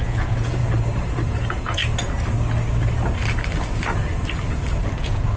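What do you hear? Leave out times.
Close-up eating noises from people eating fried chicken and rice by hand: chewing and mouth sounds with scattered sharp clicks and taps.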